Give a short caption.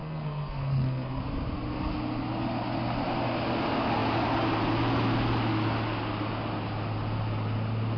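Nissan off-roader's engine pulling through deep water.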